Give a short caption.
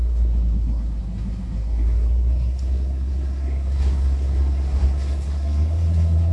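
2007 Orion VII 30-foot transit bus's diesel engine running under way, heard on board, its pitch rising and falling several times as the bus speeds up, shifts and slows.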